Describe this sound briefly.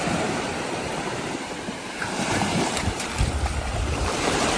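Ocean surf breaking and washing up the sand, with wind buffeting the microphone.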